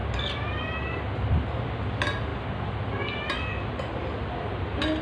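A cat meowing twice in drawn-out, high-pitched calls, with a few sharp clinks of spoons on plates.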